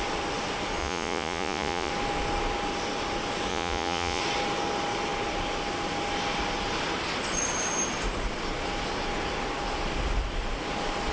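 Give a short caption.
Jet aircraft engine noise: a steady rush with a thin, steady whine.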